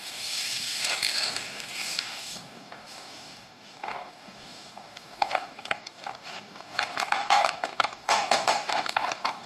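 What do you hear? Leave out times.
Red plastic Spider-Man toy car being handled and turned over in the hands.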